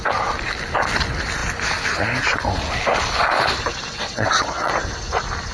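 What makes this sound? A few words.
footsteps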